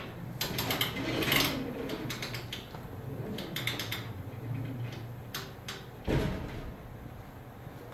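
Workshop tool handling: scattered metallic clicks and clattering in short clusters, with a single thump about six seconds in. No impact wrench running.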